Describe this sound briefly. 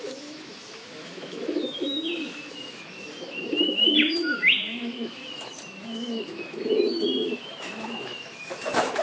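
Common wood pigeon cooing in low, repeated phrases, with songbirds chirping and calling higher up over it.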